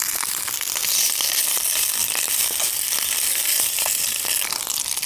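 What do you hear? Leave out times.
A small pan of food frying over a wood campfire: continuous sizzling and spitting.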